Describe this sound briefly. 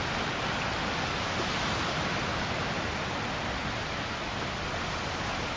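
Small waves breaking and washing onto a sandy beach: a steady rush of surf with no distinct crashes.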